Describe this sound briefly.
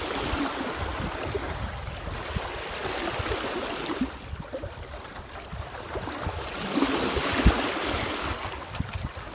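Water swishing and gurgling along a sailboat's hull as it sails slowly, about three knots.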